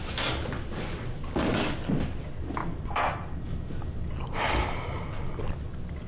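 Kitchen handling sounds: a handful of light knocks and clinks as things are picked up and set down, with a brief rustle or scrape about four and a half seconds in.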